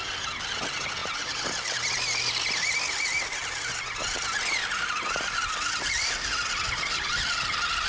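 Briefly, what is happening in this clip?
Whine of a 1:12 scale LDRC LD-P06 Unimog RC truck's electric motor and gearbox, its pitch rising and falling with the throttle as the truck crawls over rocks.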